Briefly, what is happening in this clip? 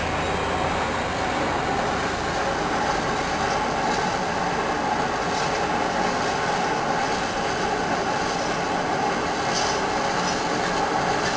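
Long train of empty coal gondola wagons rolling past at steady speed, with a loud, continuous rumble and clatter of wheels on rails and some wheel squeal.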